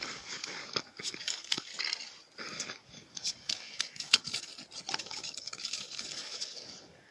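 Crushed ice chips and snow crunching and crackling irregularly, with a few sharp clicks; it quietens near the end.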